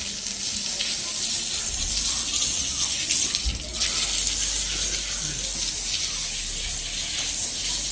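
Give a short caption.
A steady rushing hiss.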